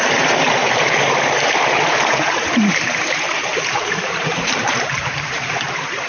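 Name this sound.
stream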